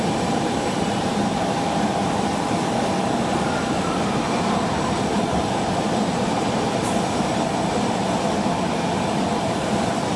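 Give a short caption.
Steady, loud jet-aircraft noise on an airport apron, with a steady high whine over a broad rush.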